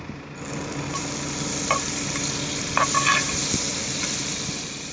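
Butter sizzling in a hot frying pan set in a campfire. The sizzle starts suddenly about half a second in as the butter melts, with a few short clicks of a knife against the pan as the butter is pushed around.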